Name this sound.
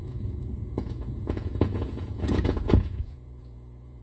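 record player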